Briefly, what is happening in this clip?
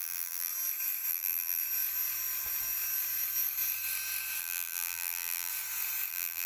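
Blade 200 SRX electric RC helicopter in flight: a steady high-pitched whine from its motors and drive with the rotor whirr.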